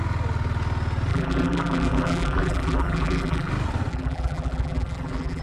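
Motorcycle engine running, the revs rising about a second in and easing back about three and a half seconds in.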